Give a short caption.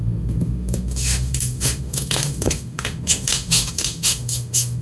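Black-handled metal scissors snipped open and shut close to the microphone.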